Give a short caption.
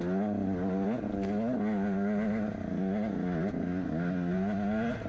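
Enduro motorcycle engine revving hard under load on a rocky uphill track.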